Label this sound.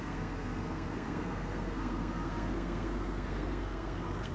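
vehicle engine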